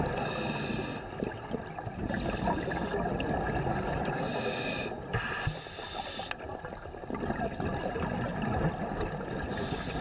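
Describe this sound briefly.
Scuba diver breathing through a regulator underwater.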